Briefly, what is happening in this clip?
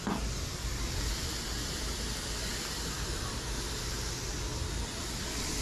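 Smashed beef patties, topped with thin-sliced onions, sizzling steadily on a very hot griddle.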